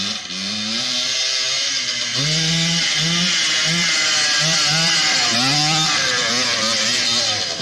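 A quad (ATV) engine being ridden hard, revving up and dropping back again and again, its pitch climbing in short repeated runs. It grows louder about two and a half seconds in as the quad comes close.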